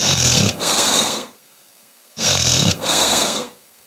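Small dog snoring in its sleep: two snoring breaths about two seconds apart, each a low buzzing rattle that trails into a hiss.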